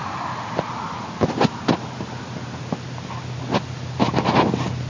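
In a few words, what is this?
clicks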